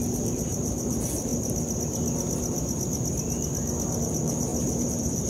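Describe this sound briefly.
Crickets trilling steadily in one high, continuous, finely pulsing note, over a faint low hum.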